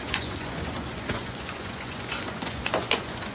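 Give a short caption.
Hailstorm.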